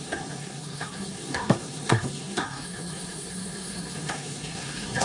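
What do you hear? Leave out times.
Plastic spatula spreading a thick, wet creamy mixture over graham crackers in a pan: a steady soft smearing sound with a few clicks and taps of the spatula against the pan.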